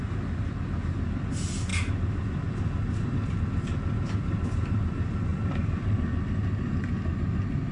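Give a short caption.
Overloaded Miele Softronic W3523 front-loading washing machine running with a steady low rumble of motor and drum.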